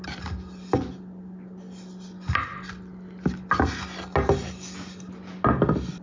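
Small wooden board knocked and pressed down onto a wooden cutting board to smash a fried green plantain slice flat: a series of sharp wooden knocks, unevenly spaced, some in quick pairs.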